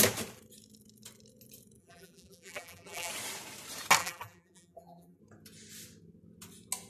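Kitchen handling sounds: a few sharp clinks and knocks of dishes or a pan, and about a second of crisp crackling noise midway through.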